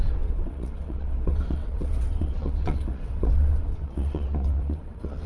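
Close-up eating sounds: chewing with wet mouth clicks, and fingers mixing rice and fish curry on a plate. Irregular soft clicks over a low rumble.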